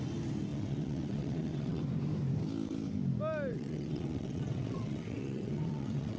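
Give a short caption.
A stream of small motorcycles and scooters passing close by, their engines running in a continuous rumble.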